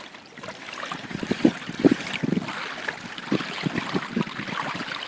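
Small wind-driven waves lapping and splashing irregularly against the shoreline.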